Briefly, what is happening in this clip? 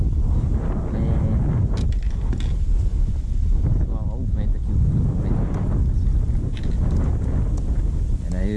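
Heavy wind rumble buffeting the microphone over water splashing and sloshing around a kayak as a hooked peacock bass is brought alongside.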